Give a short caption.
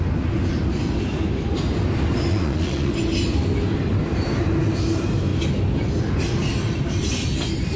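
Double-stack intermodal freight cars of a Canadian National train rolling steadily past: a continuous rumble of steel wheels on rail.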